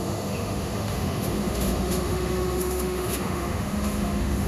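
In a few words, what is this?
car engine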